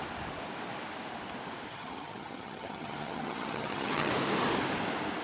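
Sea surf washing onto a small sandy cove beach: a steady rush of breaking waves, with one wave surging louder about four seconds in.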